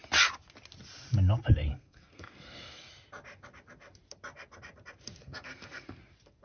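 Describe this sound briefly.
A coin scraping the silver coating off a paper scratchcard, in runs of rapid short strokes with pauses between.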